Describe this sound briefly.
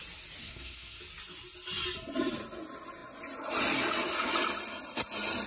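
Commercial flushometer toilet flushing.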